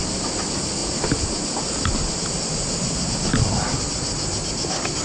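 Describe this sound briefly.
Steady, high-pitched chorus of insects.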